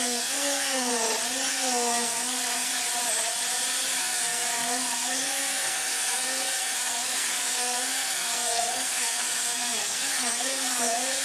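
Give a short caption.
Handheld electric sander running against an ipil hardwood sofa frame.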